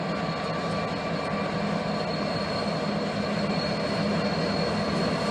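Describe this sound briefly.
Norfolk Southern diesel locomotives approaching, their engine drone growing steadily louder as the train nears.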